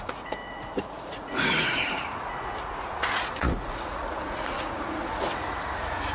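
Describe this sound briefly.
A car's rear side door being shut.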